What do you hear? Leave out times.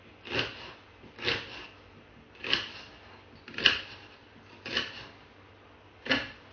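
Kitchen knife cutting through a vegetable and tapping down on a ceramic plate.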